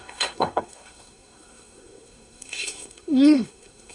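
Mukbang eating at a table: a few sharp clacks as a plate is set down in the first second, then soft chewing and a slurp, and a short hummed "mm" from a voice, rising then falling, about three seconds in.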